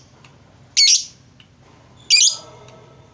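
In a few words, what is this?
lovebird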